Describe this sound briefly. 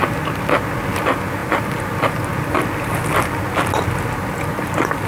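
A person chewing and eating stir-fried noodles with vegetables.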